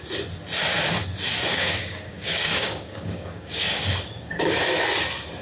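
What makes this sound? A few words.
garlic skins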